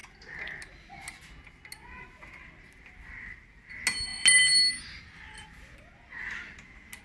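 A metal hand tool clinking against the motorcycle's front fork hardware: two sharp metallic strikes that ring briefly, about four seconds in, amid small handling clicks.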